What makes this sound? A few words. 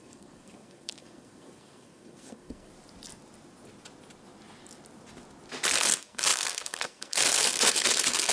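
plastic bag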